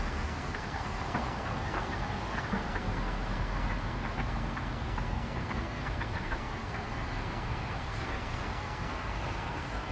ducks quacking, cars and busses humming by, people voices and footsteps.
recorded with H2n, 2CH, handheld, windscreen